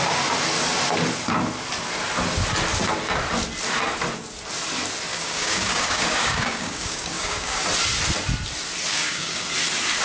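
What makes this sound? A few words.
water spray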